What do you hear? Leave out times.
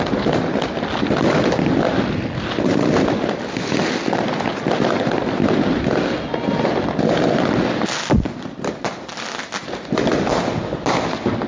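Aerial fireworks going off: a dense, unbroken run of sharp bangs and crackles, many bursts close together.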